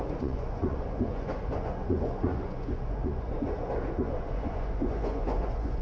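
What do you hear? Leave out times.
Interior of a former Tokyu electric railcar running at speed: a steady rumble of wheels on rail, with frequent irregular clacks and rattles from the track and carriage.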